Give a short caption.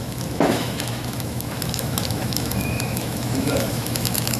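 Fried rice sizzling and crackling in a wide metal stew pan on a tabletop burner.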